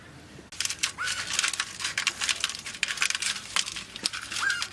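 Turmeric-coated rohu and katla fish pieces being turned and rubbed by hand in a steel colander with salt and mustard oil: a dense run of wet squelches and clicks against the metal, starting just under a second in. A crow caws briefly twice in the background.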